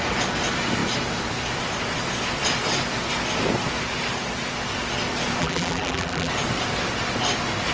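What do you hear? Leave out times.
Steady rumble of a container ship under way: a constant engine hum under the rushing of water along the hull.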